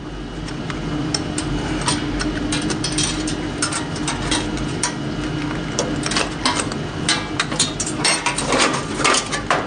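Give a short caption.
Rusty steel hand tools (pliers, wrenches) and wire clinking and rattling as they are untangled by hand: many light metallic clicks and knocks at irregular intervals, over a steady hum.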